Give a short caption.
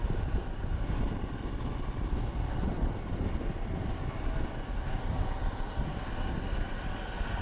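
Royal Enfield Himalayan's single-cylinder engine running under way, over a steady low rumble of road and wind noise. Vehicle horns beep several times.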